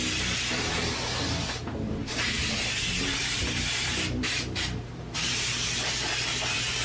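Aerosol can of spray adhesive hissing in three long bursts, with short breaks about two seconds in and again near five seconds.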